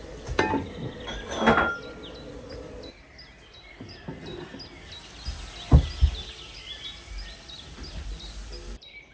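A glass pot lid is set down on a metal cooking pot with two sharp, ringing clinks about a second apart. Later comes a single dull thud, with repeated faint high chirps in the background.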